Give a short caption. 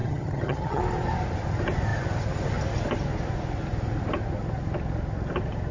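Four-stroke Bajaj auto rickshaw engine running while driving through rain on a waterlogged road, tyres hissing through standing water, with scattered sharp ticks throughout.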